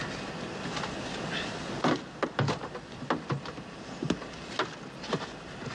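Steady airliner cabin drone, with a run of irregular knocks and clunks from about two seconds in as a man in a plaster leg cast bumps about in a cramped aircraft lavatory.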